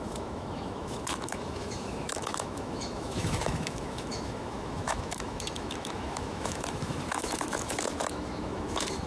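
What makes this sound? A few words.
sparrow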